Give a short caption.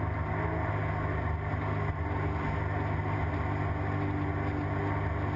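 Sea-Doo GTX jet ski engine running steadily at cruising speed, heard close up from the front of the hull, over the rush of water.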